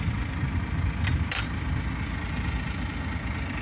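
Caterpillar 120K motor grader's diesel engine idling steadily, with two short sharp clicks or hisses about one and a half seconds in.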